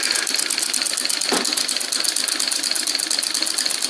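Homemade two-cylinder solenoid engine running, its two 12-volt long-stroke solenoids firing opposite each other through copper rocker tabs with a rapid, even clicking.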